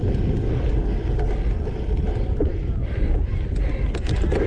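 Wind buffeting the microphone over the low rumble of a cyclocross bike's tyres on a dirt course, with a few sharp clicks and rattles near the end.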